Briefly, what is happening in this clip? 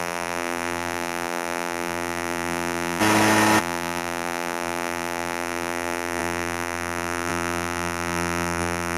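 Electric RC model plane's motor and propeller running at a steady drone, with wind rushing over the microphone.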